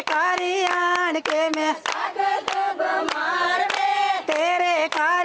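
Women singing a Punjabi boli over a steady rhythm of hand claps, the clapping beat of giddha. The claps come several times a second and cut through the sung phrases.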